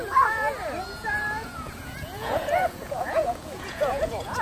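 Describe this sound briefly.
High-pitched, unintelligible voices of young children talking and calling, on and off throughout.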